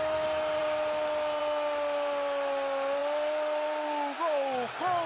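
A Portuguese-language TV football commentator's goal call: 'gol' held as one long, steady shouted note for about four and a half seconds. Short shouted calls that rise and fall in pitch follow near the end.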